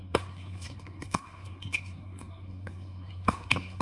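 Pickleball rally: sharp pops of paddles hitting a plastic pickleball back and forth, about six in all, with a quick run of three near the end.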